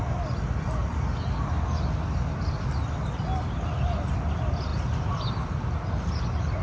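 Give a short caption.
Morning chorus of many birds chirping and calling over a steady low rumble.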